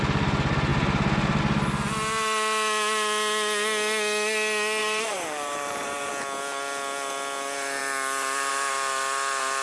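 A portable bandsaw mill's Kohler gasoline engine idles with a low, even chug, then is throttled up about two seconds in to a steady high whine as the band blade spins. A few seconds later the pitch drops and holds lower as the blade cuts into the log and the engine takes the load.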